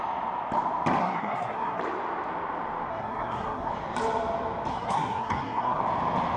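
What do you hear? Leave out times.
Racquetball rally in an enclosed court: about eight sharp cracks of the ball off racquets and walls, each echoing in the court, over a steady background hum.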